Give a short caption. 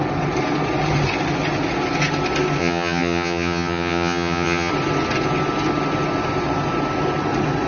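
Charcoal briquette extruder machine running steadily, a constant motor hum with a thin high whine, as it pushes out a hexagonal charcoal briquette log.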